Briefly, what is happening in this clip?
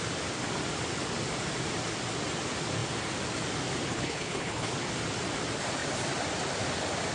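Steady rushing noise of water.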